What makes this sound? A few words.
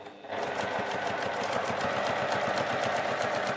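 sewing machine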